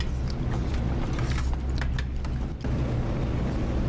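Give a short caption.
Steady low rumble of restaurant background noise.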